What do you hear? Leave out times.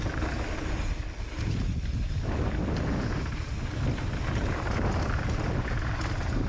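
Wind buffeting an action camera's microphone on a mountain bike riding fast down a dirt trail, a steady heavy rumble with scattered knocks and rattles from the bike and tyres over the bumps.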